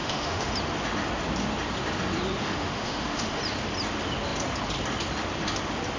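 Small birds chirping briefly now and then over a steady outdoor hiss, with a few faint clicks.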